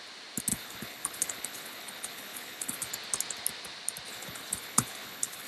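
Typing on a computer keyboard: light, irregular key clicks in quick runs with short pauses.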